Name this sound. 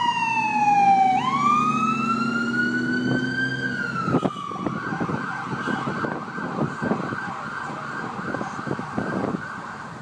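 ambulance siren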